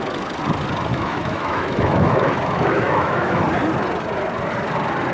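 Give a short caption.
Case 1494 tractor's diesel engine running as the tractor drives slowly across grass.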